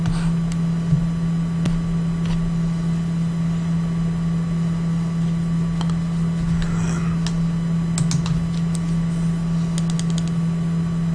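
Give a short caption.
Steady low electrical hum with a fainter high whine over it, from the recording setup. Scattered soft clicks run through it, typical of a computer mouse being clicked while editing.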